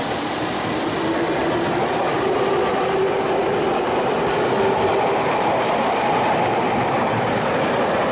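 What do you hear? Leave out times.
Tobu 30000 series electric train departing, its traction motors whining upward in pitch as it accelerates, over steady wheel-on-rail running noise.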